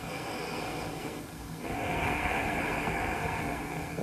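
A woman breathing faintly: a slow breath out lasting about two seconds, starting a little before halfway.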